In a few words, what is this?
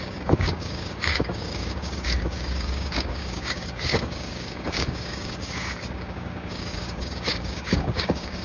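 spray can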